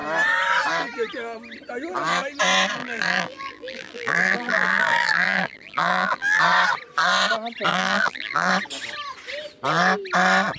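White domestic geese honking over and over in short runs of loud, nasal calls, with goslings peeping among them.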